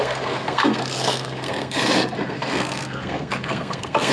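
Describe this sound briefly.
Water splashing and lapping against the hull of a small plywood sailing skiff, with wind on the microphone and scattered knocks and clicks from gear aboard.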